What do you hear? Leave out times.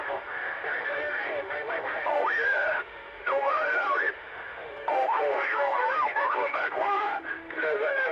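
CB radio receiver's speaker carrying a strong incoming transmission: a man's voice, thin and distorted.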